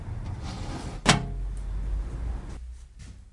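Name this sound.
bang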